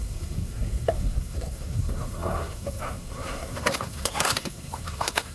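Water sloshing and splashing as a person wades chest-deep through a weedy river, with a cluster of sharper splashes between about three and a half and five seconds in.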